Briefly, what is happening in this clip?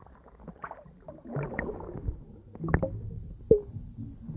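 Muffled sound picked up by a camera held underwater: scattered knocks and clicks with bubbling and gurgling as the diver moves.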